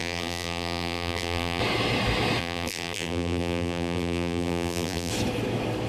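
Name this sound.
gas torch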